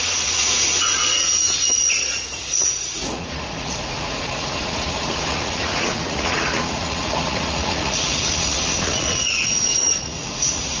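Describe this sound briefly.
A Ginifon aluminium cutting saw with pneumatic clamps runs with a steady motor hum.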